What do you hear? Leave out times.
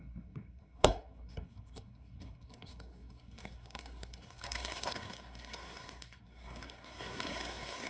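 A spoon scraping and tapping against a ceramic ramekin.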